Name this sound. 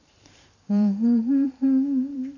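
humming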